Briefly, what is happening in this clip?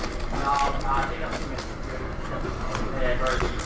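Paper trading cards handled by hand: glossy card stock rustling as cards are slid one off another, with a few sharp flicks and taps of card edges.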